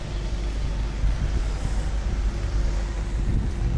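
Outdoor background noise with a steady low rumble, like traffic or wind on the microphone.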